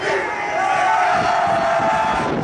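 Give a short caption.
Football players in a huddle shouting together in a team chant, many voices overlapping.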